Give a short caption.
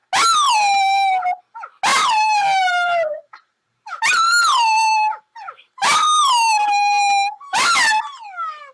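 Small dog howling.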